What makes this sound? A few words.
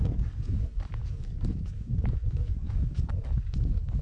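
footsteps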